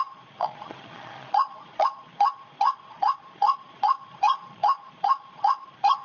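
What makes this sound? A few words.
waterhen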